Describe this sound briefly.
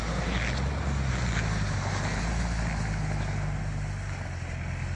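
UAZ Patriot SUV's engine working hard under load as it churns through deep snow.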